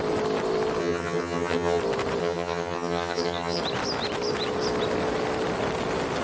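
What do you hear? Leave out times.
Motorcycle engine running at a steady speed on the move, with wind rushing over the microphone.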